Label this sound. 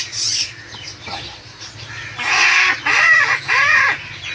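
rooster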